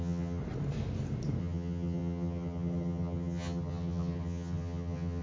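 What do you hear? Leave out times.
Garden-hose-fed splash-pad sprinkler jets spraying and trickling onto wet paving, with a steady low hum underneath and a few faint clicks and splashes.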